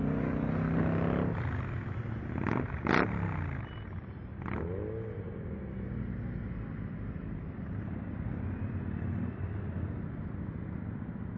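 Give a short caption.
Motorcycle engines running in a large, slow-moving pack of bikes.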